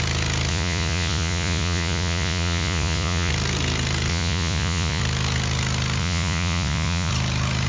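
An engine running steadily at a constant speed under a continuous hiss of water spraying from a fire hose.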